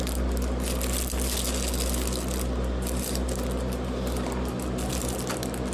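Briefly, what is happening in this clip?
Clear plastic wrapping crinkling and rustling as a boxed collectible action figure is handled and lifted out of its foam tray.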